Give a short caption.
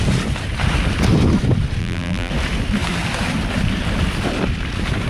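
Wind buffeting the microphone and tyres rumbling over a dirt singletrack as a mountain bike moves along the trail.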